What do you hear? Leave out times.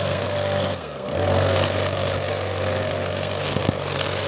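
Backpack petrol brush cutter running at high revs, its spinning nylon trimmer line cutting thick lalang grass.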